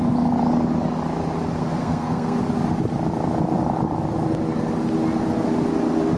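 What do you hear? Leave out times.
Noon bell ringing.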